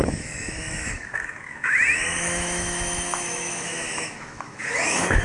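Small electric motors and rotors of a toy RC helicopter whining, spinning up about one and a half seconds in, holding steady, dropping away briefly and revving up again. A loud clatter at the start and a sharp thump near the end.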